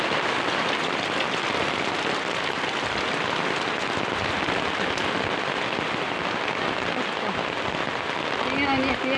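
Loud, steady rain falling on a fabric umbrella held just overhead and on a wet concrete path; it starts abruptly. A voice comes in near the end.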